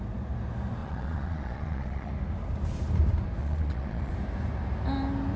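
Low, steady rumble of a car's road and engine noise heard from inside the cabin, with a brief bump about three seconds in.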